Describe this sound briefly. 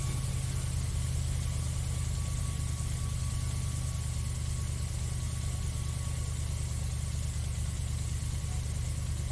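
Airboat engine and caged propeller running steadily as the boat travels across open water: a loud, even, deep hum that hardly changes.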